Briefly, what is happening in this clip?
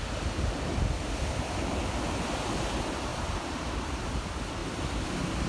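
Rough surf breaking and washing up a pebble beach: a steady rushing wash of waves, with wind buffeting the microphone as a low rumble.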